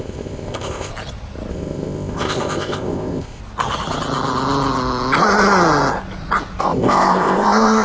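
Small Chihuahua vocalizing in a long, wavering growl-moan whose pitch rises and falls. It is fainter at first and much louder from about three and a half seconds in.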